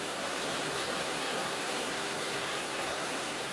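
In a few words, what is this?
rain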